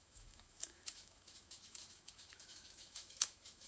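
Small champagne-coloured card-making gems being handled and pressed onto a card: a few faint clicks and ticks, the sharpest about three and a half seconds in.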